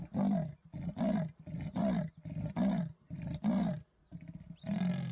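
Leopard's sawing roar: a series of about six harsh, grunting strokes, less than a second apart, the last one drawn out longer.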